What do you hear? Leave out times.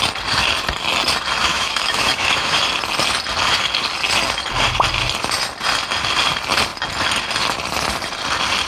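A handful of small trinket charms, such as a little bell and a heart, being shaken and mixed together for casting.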